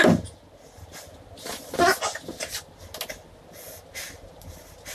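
Light clicks and small knocks of metal hardware being handled and set down, with a short falling whine at the very start.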